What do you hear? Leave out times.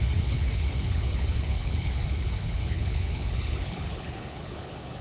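Oxy-fuel torch flame burning steadily as it heats a diamond segment red-hot for silver brazing onto a steel saw-blade core.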